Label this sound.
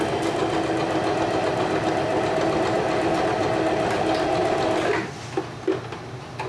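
sewing machine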